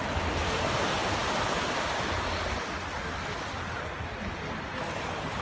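Small waves breaking and washing onto a sandy beach, a steady rush of surf, with some wind buffeting the microphone.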